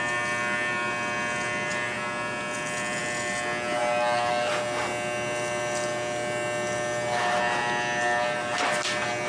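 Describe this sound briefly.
Corded Wahl Basic Pet Clipper running with a steady electric buzz as it trims a miniature schnauzer's belly hair.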